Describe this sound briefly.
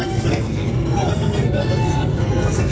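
Loud steady rumble of an airliner cabin in flight.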